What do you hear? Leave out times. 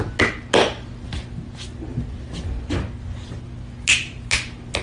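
Finger snapping: a dozen or so sharp snaps, several in quick pairs.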